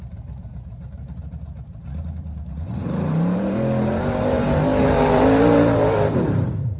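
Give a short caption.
Loud-exhaust rat rod 4x4 truck's engine running low.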